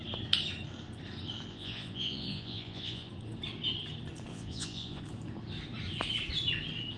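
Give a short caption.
Pet parakeets chirping and squawking in many short calls throughout, with a few sharp knocks.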